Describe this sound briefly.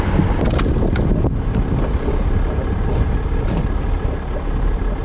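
Land Rover Discovery 4 driving over a frozen track, its tyres crunching and breaking through ice as it moves.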